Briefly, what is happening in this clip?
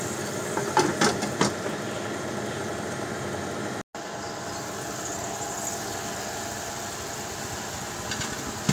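Yardlong beans simmering in sauce in a wok on a gas stove, under a steady mechanical hum, broken by three brief dropouts.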